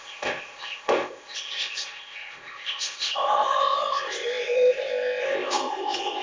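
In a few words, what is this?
singing voice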